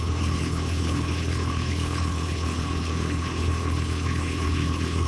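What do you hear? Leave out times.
Mercury 3.5 hp four-stroke outboard running steadily at top speed.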